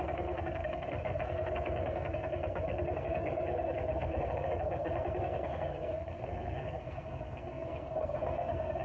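Porter-Cable scroll saw running, its blade stroking rapidly as it cuts through a board that is fed and turned by hand. A steady machine hum, dipping slightly about two-thirds of the way through.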